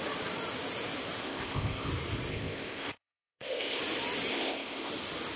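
Steady rushing of a waterfall cascading into a pool, with faint distant voices. The sound drops out completely for about half a second a little past the middle.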